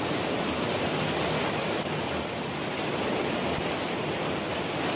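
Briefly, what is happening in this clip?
Heavy southwest monsoon rain pouring down steadily: a dense, even hiss with small swells in loudness.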